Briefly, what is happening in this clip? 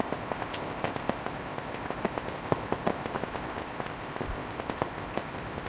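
Rain falling: a steady hiss with many irregular sharp drops striking close surfaces.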